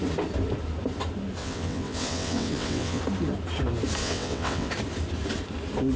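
Cotton-gloved hands handling a Carl Zeiss Planar T* 85mm f/1.4 ZF lens on a Nikon DSLR, turning the lens and its focus ring. Soft rubbing of glove on the metal barrel with scattered small clicks, and two longer brushing stretches in the middle.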